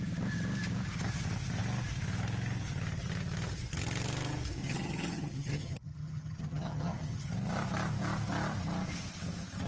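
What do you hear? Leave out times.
Quad ATV engine running and revving under load as it churns through flooded mud and water, with a noisy wash of splashing over the steady engine note.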